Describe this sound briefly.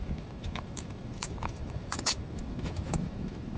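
Photocards being handled and slid into the clear plastic sleeves of a binder: faint plastic rustling with scattered sharp clicks and taps, a few of them louder.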